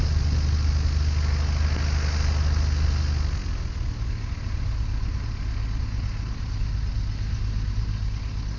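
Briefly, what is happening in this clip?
Light aircraft's piston engine and propeller (Inpaer Conquest 180) running at low taxi power.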